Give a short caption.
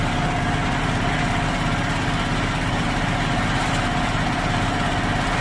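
Diesel engine of a well-drilling rig running steadily, driving the rig's pulleys and pump.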